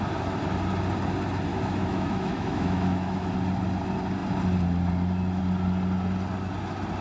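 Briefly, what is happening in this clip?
Kubota DC70 rice combine harvester's diesel engine running steadily under load while the machine cuts and threshes standing rice, with the noise of its cutting and threshing machinery over the engine hum.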